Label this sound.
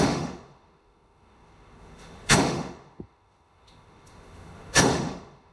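pistol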